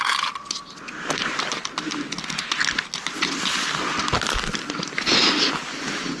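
Light crunching and rustling with scattered small clicks and rubs, as of someone moving about and handling things on snow and ice, with one louder crunch about five seconds in.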